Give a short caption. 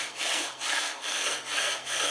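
Bow drill in use: a wooden spindle spun back and forth in a wooden hearth board by a weighted bow, drilling for an ember.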